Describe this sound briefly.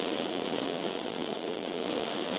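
Storm wind buffeting an outdoor microphone.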